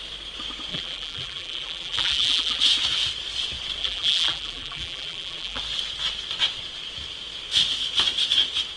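Light taps and brushing sounds of hands at work on a floured wooden counter: a plastic flour sieve shaken and tapped, and balls of msemen dough set down in the flour. A faint steady high-pitched hum lies underneath.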